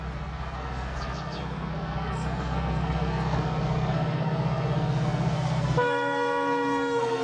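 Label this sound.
diesel locomotive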